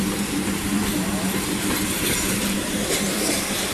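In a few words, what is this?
freight train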